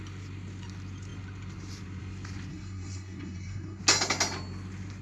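Steel rebar of a reinforcement cage clinking and rattling briefly about four seconds in, over a steady low hum.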